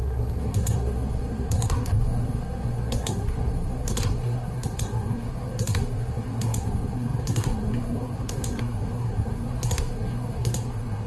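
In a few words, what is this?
computer mouse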